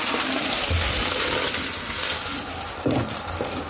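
Shallots and curry leaves frying in oil in a clay pot: a soft, steady sizzle, with one brief louder burst about three seconds in.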